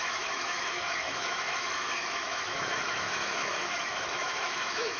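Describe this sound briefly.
Electric stand mixer running steadily, its motor and gears driving the beater through a stiff cake dough of flour, sugar and margarine in a steel bowl.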